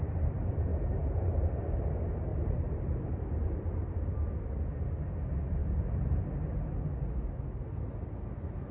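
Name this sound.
rumble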